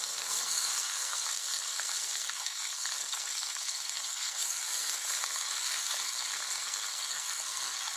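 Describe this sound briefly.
Whole fish frying in hot oil in a wok over a wood fire.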